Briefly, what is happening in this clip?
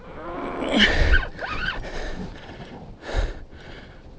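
A man grunting and groaning with strain as he holds a large fish on a hard-bent rod: a string of short wordless calls that drop in pitch.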